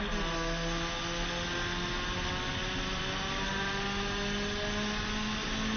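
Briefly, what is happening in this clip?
Suzuki Swift Sport race car's 1.6-litre four-cylinder engine at full throttle, heard onboard.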